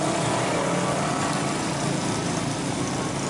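A small engine running steadily, over a high, even hiss.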